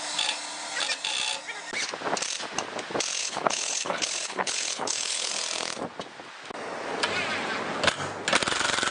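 Cordless drill driving screws into wood: short runs of motor whir with quick ratcheting clicks, then a steadier run near the end.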